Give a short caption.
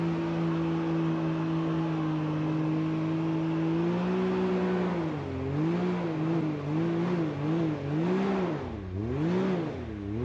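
Side-by-side UTV engine revving hard on a steep rock climb, its pitch rising and falling with the throttle.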